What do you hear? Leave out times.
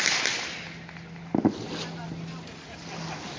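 A motorboat engine humming steadily out on the water.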